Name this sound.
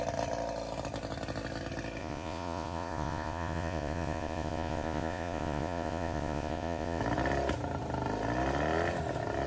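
outboard motor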